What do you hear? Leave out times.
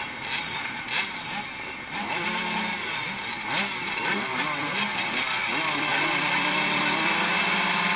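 A gate full of 85cc two-stroke motocross bikes.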